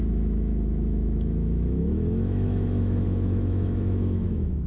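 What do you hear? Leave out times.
Onboard sound of a Polaris RZR side-by-side's engine running under way on the trail, its pitch rising and falling with the throttle.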